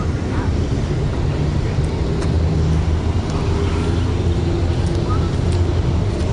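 Steady low rumble of motor traffic with a vehicle engine running, a little stronger in the middle.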